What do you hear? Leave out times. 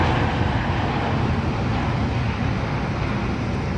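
Jet airliner engines: a loud, steady rumble with a faint whine that drifts in pitch.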